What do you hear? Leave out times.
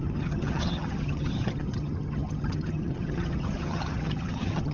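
Wind rumbling on the microphone over moving water, with light splashes and lapping throughout.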